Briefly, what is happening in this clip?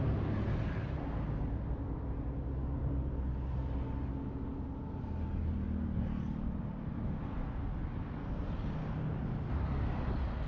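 Road traffic passing on a bridge: a steady rumble of vehicle engines and tyres, with single vehicles swelling and fading as they go by.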